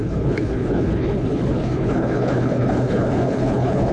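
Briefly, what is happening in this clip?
TEM2UM shunting locomotive's six-cylinder diesel engine running steadily, heard close up inside its engine compartment.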